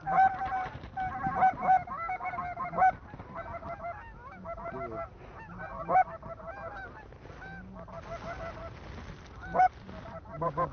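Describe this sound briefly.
Hunters blowing goose calls, a busy stream of honks that ends in a quick run of clucks, mixed with geese honking in the flock overhead.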